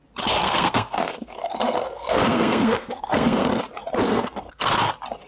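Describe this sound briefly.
Soft freezer frost being bitten and chewed close to the microphone: a run of soft crunches one after another.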